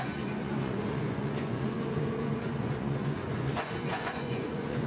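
Gomaco replica Birney streetcar running along its track, heard from inside the car: a steady rumble of motors and wheels, with a higher hum coming in about two seconds in and a few sharp clicks.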